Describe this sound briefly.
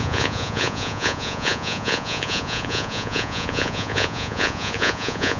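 Bow drill being sawed back and forth: a wooden spindle spinning against a wooden fireboard, its top held in a Swiss Army Knife fitted with a ball bearing. It gives a faint, steady rhythm of quick rubbing, scraping strokes with a few sharper clicks, the friction building heat for a fire ember.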